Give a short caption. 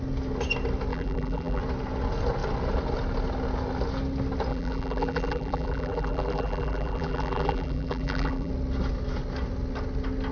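2011 Yanmar VIO20-4 mini excavator's diesel engine running steadily while the arm and bucket are worked and the upper structure swings round, with a few sharp clunks from the arm and bucket.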